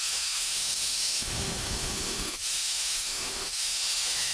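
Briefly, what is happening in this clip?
Electric angle grinder with an abrasive disc grinding along ceramic tile edges, a steady hissing rasp in uneven passes as the disc is worked along the edge to smooth it. The motor's whine dips and recovers a few times as it is pressed in.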